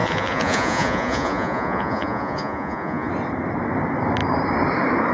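Steady outdoor city background noise, a low even rush of street traffic, with a few faint clicks.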